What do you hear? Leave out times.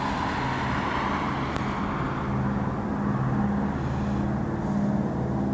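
Piston engines of two propeller-driven warplanes flying past at an air show.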